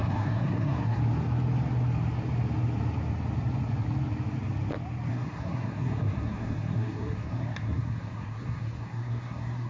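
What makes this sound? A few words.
motorcycle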